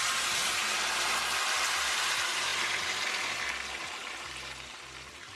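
A large batch of chopped tomatoes hitting hot sesame oil in a stainless steel wok, setting off a loud sizzle that starts suddenly and dies down gradually over the second half.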